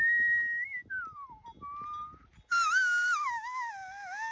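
A Maasai herder whistling to his cattle to calm them. First a steady high note, then a falling glide and a short lower note, then a louder, wavering whistle that starts a little past halfway and carries on.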